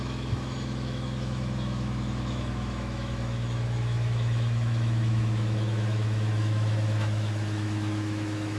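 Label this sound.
car engine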